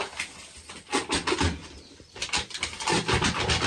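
Paper flour packet crinkling and crackling as it is shaken and emptied into a metal bowl of flour. The crackles come in irregular clusters, densest in the second half.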